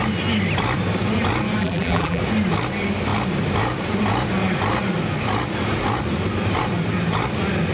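Diesel engine of a John Deere pulling tractor running after a pull, its pitch wavering up and down as the throttle comes back.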